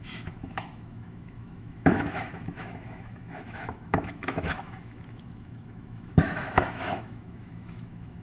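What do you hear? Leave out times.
Kitchen knife and small limes knocking and tapping on a plastic cutting board as the limes are cut in half: a dozen or so scattered knocks.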